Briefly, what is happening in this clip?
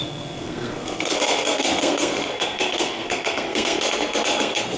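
Close-miked ASMR mouth sounds into a condenser microphone: dense wet clicks and smacks.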